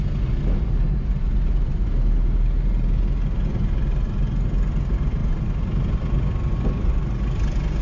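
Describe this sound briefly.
Steady low rumble of a car being driven along an open road: engine and tyre noise at cruising speed.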